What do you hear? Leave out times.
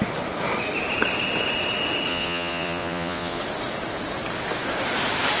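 Insects droning steadily in high, even tones.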